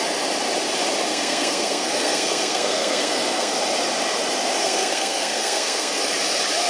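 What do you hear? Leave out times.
Steady, even rushing drone of distant aircraft noise over open-air ambience.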